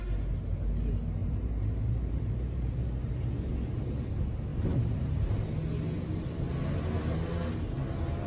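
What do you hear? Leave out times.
Mercedes-Benz O500 RS 1836 bus underway, a steady low engine and road rumble.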